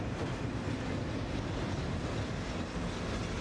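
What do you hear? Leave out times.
Loaded double-stack intermodal well cars rolling past at speed: a steady, loud rumble of steel wheels on rail with rapid clicking.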